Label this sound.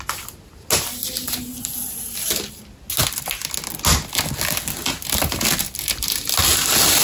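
plastic wrap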